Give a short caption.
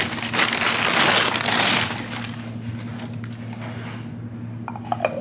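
Packaging crinkling and rustling as an item is unwrapped by hand.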